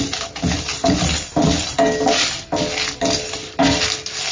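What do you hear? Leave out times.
A wooden spatula stirs whole spices (coriander seeds, peppercorns, cumin, fennel and dried red chillies) being dry-roasted in a stainless steel pan.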